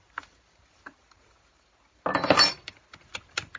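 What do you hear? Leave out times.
Hand tools and chainsaw parts being handled: scattered light clicks and metallic clinks as a nut driver works on the Stihl MS390's top cover and air filter.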